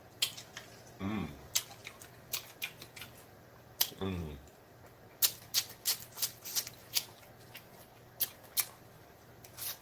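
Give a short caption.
Close-up eating sounds: many short wet smacks and clicks of lips and mouth as crab meat is sucked and chewed off the leg shells.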